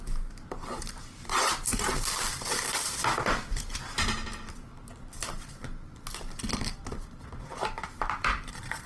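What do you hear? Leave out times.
Plastic shrink-wrap being torn off a sealed trading-card box and crumpled: irregular crinkling and tearing rustles.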